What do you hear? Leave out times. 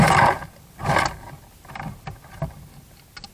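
Two European hedgehogs crunching dry food, heard as scattered, irregular small clicks.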